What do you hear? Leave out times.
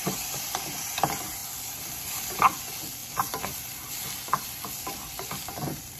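Rice and diced red bell pepper sautéing in canola oil in a saucepan, with a steady sizzle, while a wooden spoon stirs in turmeric, scraping and knocking against the pan in short irregular clacks.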